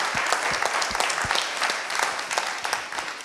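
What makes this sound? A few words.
applause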